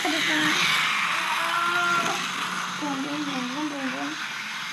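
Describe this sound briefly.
Battery-powered toy bullet train whirring and clattering along a plastic roller-coaster track. A child's drawn-out wordless "ooh"/"whoa" sounds come and go over it.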